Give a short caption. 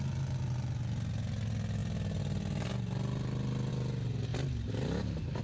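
ATV engines running with a steady low drone.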